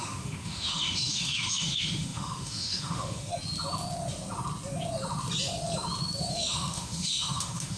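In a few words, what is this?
chicken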